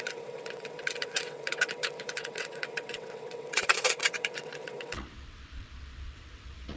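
Rapid, uneven metallic clicking over a steady hum while the front hood latch of a 1961 VW Beetle is tightened down, stopping abruptly about four and a half seconds in; two single clicks follow near the end.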